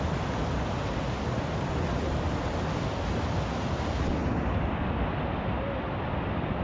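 Steady rushing of flowing water, an even hiss with no distinct events; its highest hiss drops away about four seconds in.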